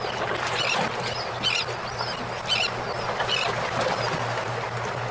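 Waterside outdoor ambience: a steady wash with a faint low hum underneath, and short bird calls repeating roughly once a second.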